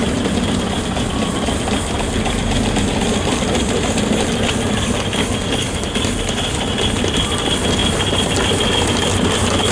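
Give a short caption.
Small live-steam garden-railway locomotives running on 32 mm gauge track: steam hiss and exhaust beat with the wheels running over the rails, the character shifting from one clip to the next.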